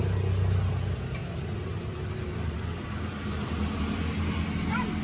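Street traffic: a steady low engine hum, with faint high voices near the end.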